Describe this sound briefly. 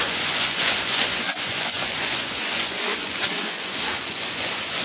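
Tall dry grass rustling continuously as a herd of cattle walks through it.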